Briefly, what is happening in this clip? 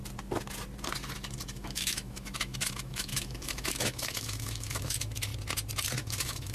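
Plastic bubble-wrap bags crinkling and rustling in the hands, with irregular crackles as a bag is slit open with a utility knife.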